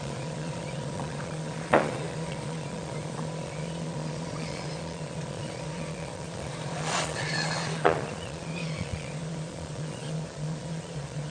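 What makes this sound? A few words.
boat engine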